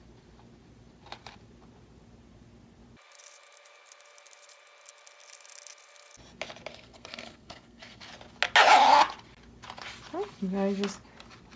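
Handling noise from an EVA foam bracer with a glued-in zipper: faint rubbing and small clicks, with one short, louder rasp about three-quarters of the way through.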